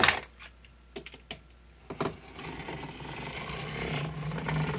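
A rotary cutter and acrylic ruler being handled on a cutting mat: a few sharp clicks and taps, then a longer scraping cut through felt that grows louder toward the end.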